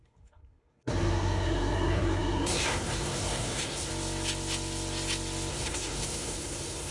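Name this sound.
air blow gun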